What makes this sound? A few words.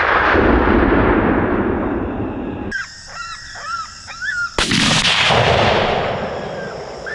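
rifle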